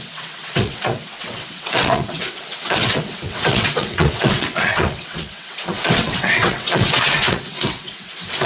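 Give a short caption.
Irregular knocks and clunks of split firewood shifting and the steel tailgate of a small utility trailer being lowered, about a dozen sharp knocks over the stretch.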